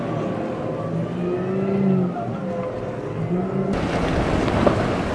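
Twin outboard engines on a center-console boat running at speed, the engine note wavering up and down as the boat rides over the chop. About three and a half seconds in, the sound switches abruptly to wind buffeting the microphone and rushing water.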